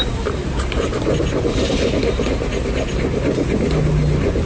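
French press plunger pumped quickly up and down in milk, its mesh screen whipping air into the milk near the surface to make foam. It makes a fast, rhythmic swishing and scraping.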